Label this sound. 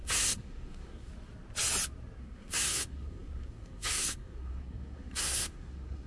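spray can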